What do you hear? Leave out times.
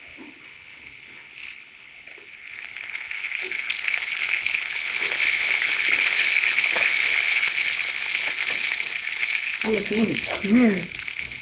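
Coconut oil sizzling in an aluminium wok with mustard seeds and garlic.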